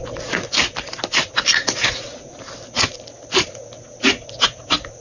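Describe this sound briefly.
Hands kneading, squeezing and stretching soft glossy slime: sticky squishing with a dense run of sharp clicks and crackles.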